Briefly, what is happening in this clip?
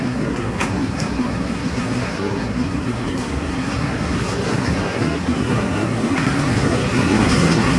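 Freight work train of flatcars loaded with track-maintenance machines rolling past.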